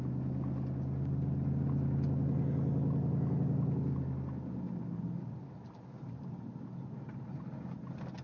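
Pickup truck engine running under throttle, heard from inside the cab with road and tyre noise. The engine note is steady and strong, then falls away and quietens about four and a half to five and a half seconds in.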